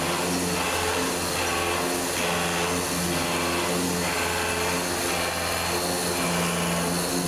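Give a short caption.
The milling spindle of a Parpas TMT50 head cuts a pocket into a clamped metal block with a long end mill, making a steady machine hum with a fine rapid chatter.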